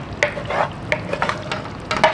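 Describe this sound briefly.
Wooden spatula scraping and knocking against a non-stick frying pan as thick fried spinach is pushed out of it into a pot of mutton gravy.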